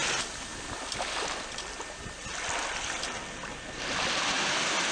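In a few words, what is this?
wind and waves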